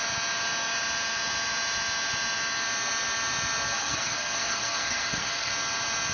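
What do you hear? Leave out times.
Handheld corded heat gun running with a steady motor-and-fan whine.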